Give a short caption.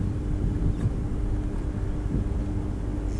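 Wind buffeting the microphone on a small open boat.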